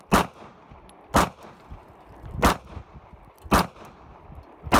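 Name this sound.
handgun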